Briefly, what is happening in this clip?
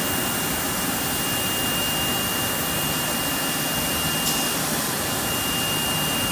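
Hypertherm HT2000 200-amp plasma torch on a Whitney 3700-ATC punch/plasma combo cutting metal plate.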